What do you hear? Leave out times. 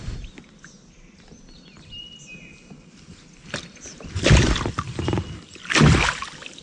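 Irregular knocks and thuds of a northern pike being handled in a landing net against a plastic kayak hull.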